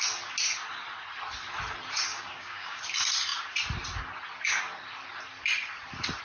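Baby macaques chewing crunchy slices of green fruit: faint, scattered wet crunches and clicks, with a few soft low thumps.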